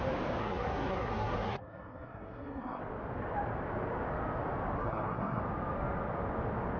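Steady rushing background noise of an indoor water park hall, with no distinct events. It changes abruptly to a duller sound about one and a half seconds in and again near the end.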